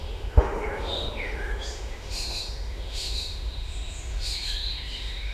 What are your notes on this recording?
trying to catch (the sound of) a flock of escaping starlings, at the edge of Bażantarnia forest and golf resort, forest ambience, (Sony PCM D40, DPA4060)